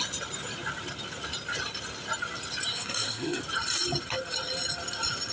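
Ford tractor's engine running under load as its rear-mounted rotavator churns dry soil, a steady mechanical rumble with a faint whine above it. A brief, louder knock or clank comes about three-quarters of the way through.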